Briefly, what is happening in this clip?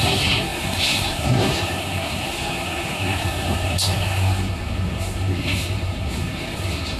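Wok-station gas burner running with a steady rush while food fries in oil in a wok, with metal clanks and scrapes of a ladle against the wok and strainer.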